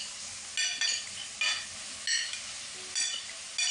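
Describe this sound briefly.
Onions sizzling steadily in a hot wok.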